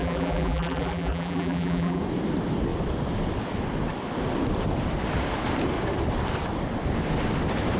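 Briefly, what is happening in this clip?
Rushing whitewater of a river rapid close up, heard from a kayak running through it, with splashes from paddle strokes and water breaking over the boat.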